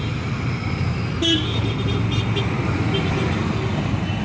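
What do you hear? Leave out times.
Motor vehicle engines running.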